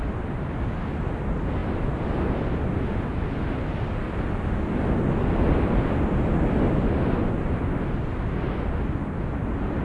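Wind blowing, a steady rushing noise that is heaviest in the low end. It swells gradually toward the middle and fades away near the end.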